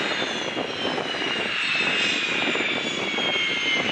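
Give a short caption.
Cessna 525 CitationJet's twin Williams FJ44 turbofans in a ground engine run.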